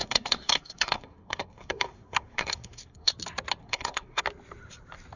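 Ratchet wrench clicking in quick, uneven runs with short pauses as a screw is driven in.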